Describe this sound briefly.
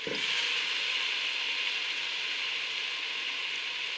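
Cauliflower florets and potato pieces sizzling loudly as they hit the hot oil and fried spice paste in a pot.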